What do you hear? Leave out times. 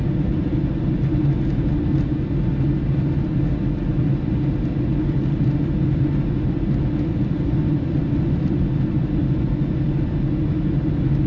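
Steady, unchanging low rumble of a vehicle in motion, with a few faint steady tones above it.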